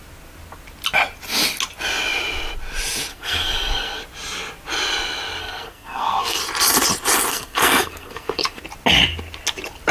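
A man slurping spicy ramen noodles from chopsticks and chewing, in a string of short slurps and wet mouth noises. Near the end comes one sudden loud burst of breath, the loudest sound, as he reacts to the heat of the very spicy broth.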